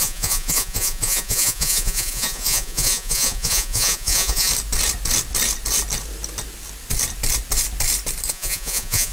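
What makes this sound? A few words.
brush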